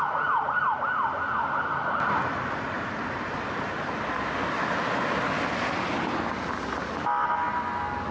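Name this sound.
siren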